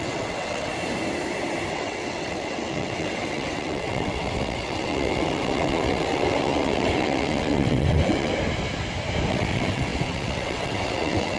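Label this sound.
freight train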